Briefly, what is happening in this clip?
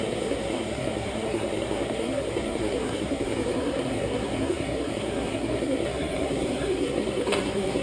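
2010 Dodge Challenger R/T's 5.7-litre Hemi V8 running at idle and low revs through a Mopar Performance (Corsa) exhaust, a steady low burble as the car rolls slowly.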